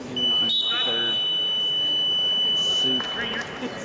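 Scoreboard buzzer sounding one long, steady, high-pitched tone for about three and a half seconds, starting about half a second in: the signal that the wrestling period has ended.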